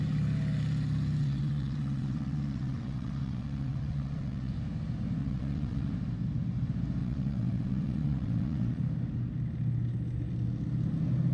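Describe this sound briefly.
WWII M4 Sherman tank engines running as the tanks drive across a soft, muddy field.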